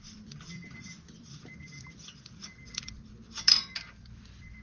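Loosened lug nuts being spun off a steel wheel's studs by hand, with small metal clicks and clinks as the nuts are gathered in the hand. One louder clink comes a little before four seconds in.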